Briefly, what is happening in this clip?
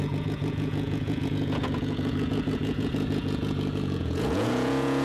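Rally car engines. One idles steadily.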